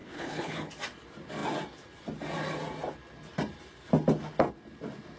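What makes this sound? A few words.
hand plane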